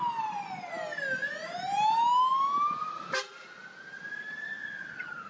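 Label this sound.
siren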